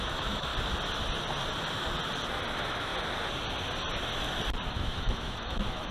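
Steady rushing of water from an artificial waterfall.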